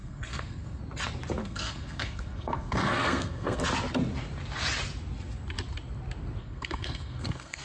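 Light handling noises from someone moving about and settling down on a tiled floor: a run of short rustles and scrapes, the loudest about three seconds in, and a few sharp clicks late on.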